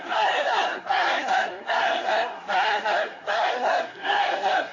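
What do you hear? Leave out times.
A crowd of men chanting a short religious slogan in unison, led by a man shouting it through a microphone, in a fast steady rhythm of repeated shouted phrases.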